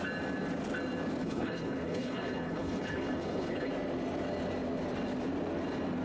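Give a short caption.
CSX 9993, an EMD F40PH locomotive, sounding its multi-chime air horn for the grade crossing in three blasts.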